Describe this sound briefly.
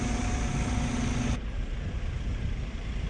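Outdoor city street noise with a heavy low rumble of wind buffeting the camera microphone, and traffic underneath.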